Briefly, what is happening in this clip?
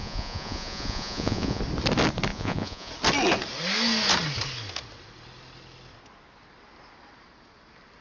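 Motorcycle collision with a car: riding noise.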